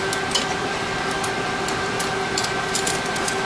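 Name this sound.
hand tools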